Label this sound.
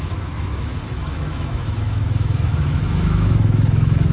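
vehicle engine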